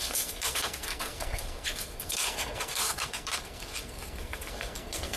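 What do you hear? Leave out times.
Irregular light clicks, taps and knocks of a spirit level and wooden frame being handled on a concrete floor.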